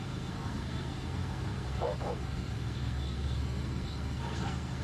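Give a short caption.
Steady low hum of a car's engine idling, heard from inside the cabin.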